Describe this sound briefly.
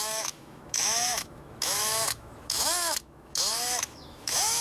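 Cordless drill pulsed on and off in short bursts, its motor whining up in pitch and falling back each time.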